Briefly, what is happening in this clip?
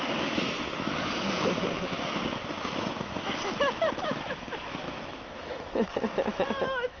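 Plastic sled sliding down a snowy slope with two riders.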